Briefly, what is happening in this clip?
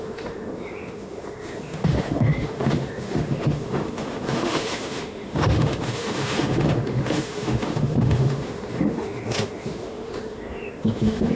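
Knocks, clunks and rustling of plastic and foam hive parts as a beehive's inner cover and lid are handled and lifted off.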